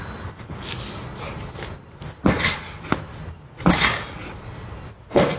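A steel tomahawk chopping into the padded leather backrest of an office chair: three sharp strikes about a second and a half apart, the last the loudest.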